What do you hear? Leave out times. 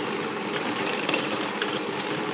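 Electric hand mixer running steadily, its twin beaters whirring through creamed butter, sugar and egg in a glass bowl, with scattered light ticks.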